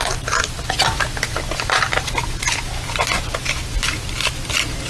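Small irregular plastic clicks and scrapes from a PIR motion sensor and its plastic cover plate being handled and fitted together by hand.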